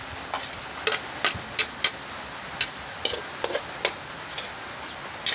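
Metal spoon tapping and scraping against a plate as chopped vegetables are pushed off it into a wok: about a dozen sharp, irregular clicks over a steady hiss.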